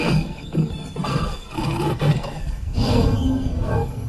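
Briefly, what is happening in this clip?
Recorded dinosaur roars played from a dinosaur display's sound system: several low-pitched, rough roars in a row.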